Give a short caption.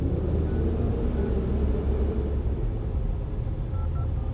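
Steady low rumble inside a car waiting with its engine running.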